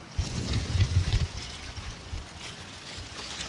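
Wind gusting on the microphone, strongest from about half a second to a second in, with crackly rustling of pepper plant leaves.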